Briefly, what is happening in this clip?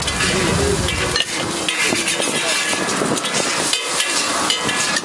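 Scrambled egg sizzling on a large flat griddle while a metal spatula scrapes and chops through it.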